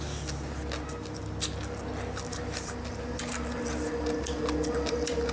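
A person chewing a mouthful of spicy green papaya salad with noodles close to the microphone: wet, squishy mouth sounds with many small sharp clicks and smacks. A steady low hum runs behind.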